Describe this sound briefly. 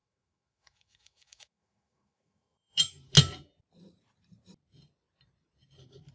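Steel locking C-clamp pliers being worked by hand.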